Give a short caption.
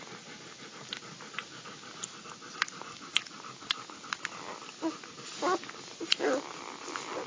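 Newborn German Shepherd puppies suckling on their mother: faint, irregular wet clicks and smacks.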